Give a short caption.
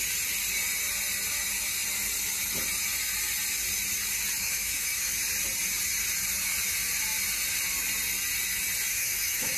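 Electric angle grinder with a diamond cutting disc running and cutting into a concrete step: a steady, loud, high-pitched grinding.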